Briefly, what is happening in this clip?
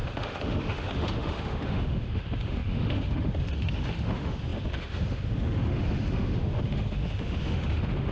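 Wind buffeting the camera microphone while a mountain bike descends a rocky dirt trail, its tyres crunching and its frame and parts rattling with many small knocks over the stones.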